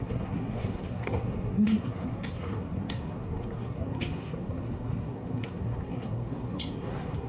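Close-miked wet chewing and small mouth clicks and smacks of someone eating cold noodles in broth. Near the end comes a louder slurp as a mouthful of noodles is sucked in.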